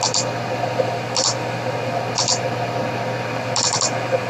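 Computer mouse clicking quietly: pairs of sharp clicks about a second apart, then a quick run of four clicks near the end.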